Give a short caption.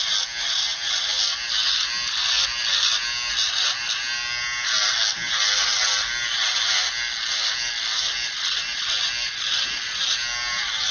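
Powertec TR-150 cylinder foil shaver buzzing as it is worked over short stubble on a shaved scalp.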